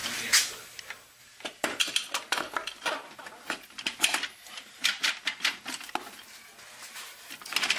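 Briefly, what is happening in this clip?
Irregular metallic clicking and clinking of steel clutch and gear-train parts as a 6R80 transmission's front gear train and clutch assembly is lowered and worked down into the transmission case, its clutch plates engaging their splines.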